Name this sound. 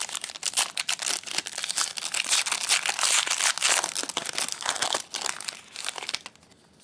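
card pack wrapper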